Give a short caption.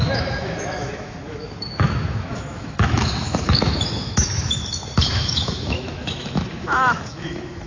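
Basketball bouncing on a hardwood gym floor during a pickup game, with sharp impacts, short high squeaks and players' shouts echoing in the hall.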